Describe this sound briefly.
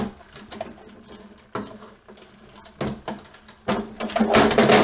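Irregular clicks, clanks and knocks of the sheet-metal housing and parts of an emergency lighting unit being handled and pulled apart.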